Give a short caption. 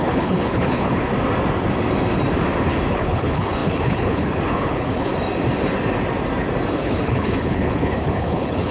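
Tank cars of a freight train rolling past: a steady rumble of steel wheels on rail.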